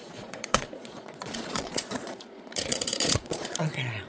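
Handling noise from a phone camera being picked up and repositioned: scattered clicks and rubbing, with a quick run of clicks and rattles about three seconds in.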